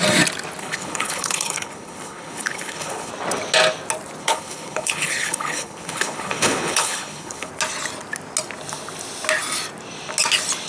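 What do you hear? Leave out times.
Kitchen sounds.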